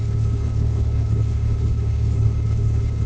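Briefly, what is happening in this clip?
Lycoming IO-360 four-cylinder engine of a Mooney M-20F idling steadily while it warms up: an even, muffled low drone, with a faint steady whine above it.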